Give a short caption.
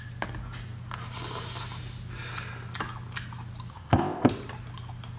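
Cooked lobster being handled and eaten: scattered small clicks, taps and crackles of shell and a glass sauce bowl.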